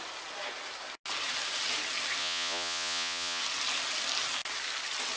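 Mixed vegetables sizzling in hot oil in a kadai while being stirred with a wooden spatula; a steady frying hiss that cuts out for an instant about half a second in, then comes back a little louder.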